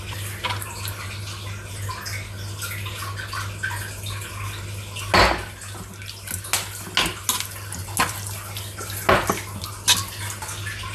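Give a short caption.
Liquid bubbling and dripping in a cooking pot, with a few sharp knocks of a utensil against cookware.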